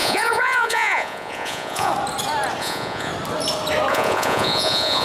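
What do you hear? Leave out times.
Basketball game sounds in a large gym: a ball bouncing on the hardwood floor, mixed with players and spectators shouting and talking. The sound echoes through the hall.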